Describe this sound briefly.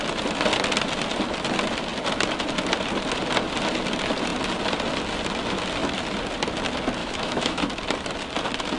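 Steady rain falling on window glass: an even hiss with many small, sharp drop taps scattered through it.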